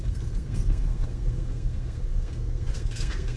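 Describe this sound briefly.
Camper van driven slowly over a potholed dirt track, heard from inside the cab: a steady low engine and road hum with scattered rattles and knocks from the van's body and contents as it jolts through the holes.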